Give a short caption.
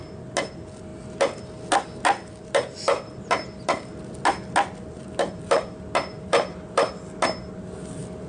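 Claw hammer striking a wooden block to seat it in its notch in a pressure-treated lumber frame.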